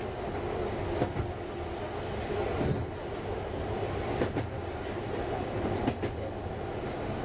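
Oigawa Railway 16000 series electric multiple unit running, heard from inside the driver's cab: a steady rumble and low hum of the moving train, with a few short sharp clacks.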